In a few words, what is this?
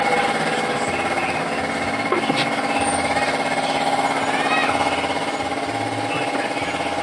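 engine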